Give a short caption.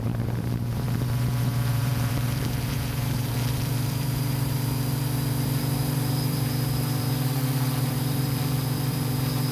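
Multirotor drone's electric motors and propellers humming steadily, heard from the aircraft itself with a wash of air noise; the pitch steps to a new level a few times as the hexacopter changes speed.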